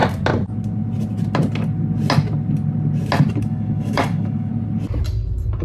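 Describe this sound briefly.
Chef's knife slicing zucchini and yellow squash on a plastic cutting board.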